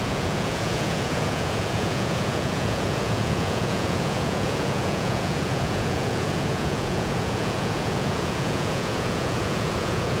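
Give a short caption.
Surf breaking and churning in the shallows: a continuous, even rushing roar with no separate crashes standing out.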